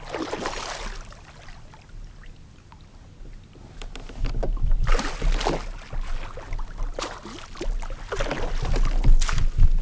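Water splashing and washing against a kayak's hull in several short surges, over a low rumble that builds through the second half.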